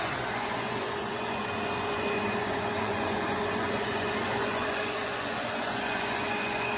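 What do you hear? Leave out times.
Dirt Devil Breeze 12-amp upright vacuum cleaner running while it is pushed back and forth over carpet: a steady motor rush with a constant high whine over it.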